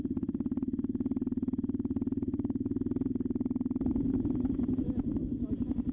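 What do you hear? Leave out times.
Trail motorcycle engine running steadily under load up a steep, leaf-covered track.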